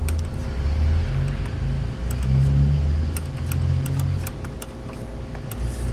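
Light metallic clicks and ticks of a screwdriver backing a screw out of the interior handle of a 1956 Ford F100 door: an ordinary screw fitted where an Allen set screw belongs. Under them runs a steady low rumble.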